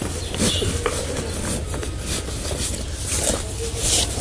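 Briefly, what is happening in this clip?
Handling noise of a fabric backpack: rustling and scraping with scattered light clicks and knocks as a plastic water bottle is worked into its mesh side pocket, over a steady low hum.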